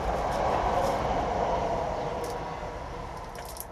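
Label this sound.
vehicle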